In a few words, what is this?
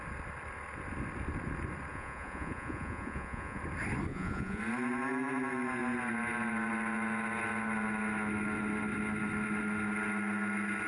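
drone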